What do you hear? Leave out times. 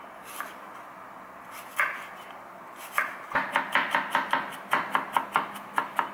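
Kitchen knife chopping garlic cloves on a wooden cutting board: a few spaced strikes.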